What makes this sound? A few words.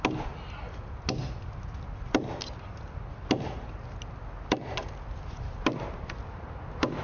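knife chopping wood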